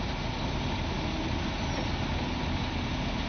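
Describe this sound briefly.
Heavy utility truck's engine idling steadily, mixed with the rumble of street traffic.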